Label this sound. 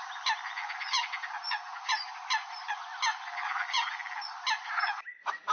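hen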